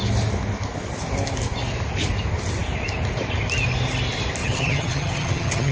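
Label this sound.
ambient noise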